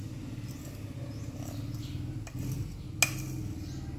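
A steady low hum with a few light clinks of kitchenware, the sharpest about three seconds in, as batter is tipped from a mixing bowl into a metal baking pan with a whisk in it.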